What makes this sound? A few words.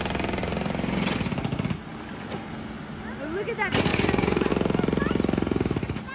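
hydraulic hammer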